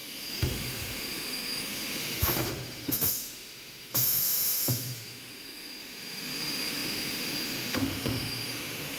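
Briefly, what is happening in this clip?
Aluminium window-frame corner crimping press running with a steady machine noise.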